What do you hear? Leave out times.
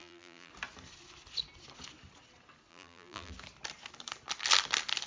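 A pack of baseball trading cards being torn open.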